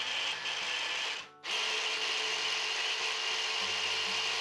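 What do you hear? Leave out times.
Small electric mini chopper whirring as it blends chilli paste for sambal.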